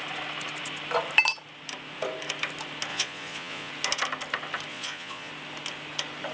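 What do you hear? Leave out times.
Irregular light metallic clicks and clinks of a hand wrench and steel bolts as bolts are refitted on the tractor, over a faint steady hum.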